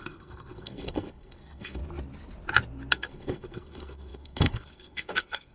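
Screwdriver turning out the screws of a vacuum cleaner motor's metal end bracket, then the bracket being lifted off and handled: light scraping with scattered sharp metallic clicks and knocks.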